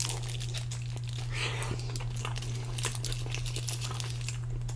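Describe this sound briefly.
Aluminium foil crinkling and crackling in the hands as a foil-wrapped donair wrap is held and bitten into, over a steady low hum.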